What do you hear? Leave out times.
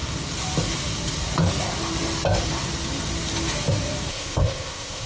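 Prawns sizzling in a stainless-steel wok with no oil.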